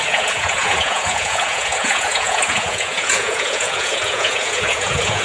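Water flowing through a chicken-house evaporative cooling pad and splashing along the gutter at its base: a steady, even rush during a flow test of the pad.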